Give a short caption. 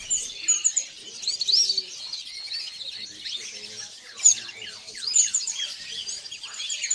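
Many caged canaries chirping and singing at once, a dense overlapping chorus of short high chirps and trills.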